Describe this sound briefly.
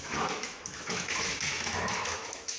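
A golden retriever, a yellow Labrador and another dog playing rough together.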